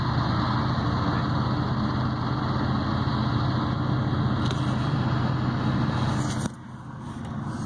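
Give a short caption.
Vehicle engine running steadily, heard from inside the cab.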